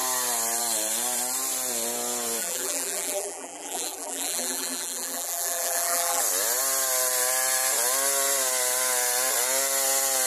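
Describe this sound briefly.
Two-stroke chainsaw cutting through a palm trunk, its engine pitch rising and dipping as the chain bites and frees.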